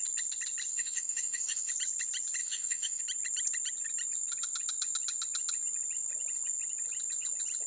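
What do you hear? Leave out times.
Insects calling in dense riverside vegetation.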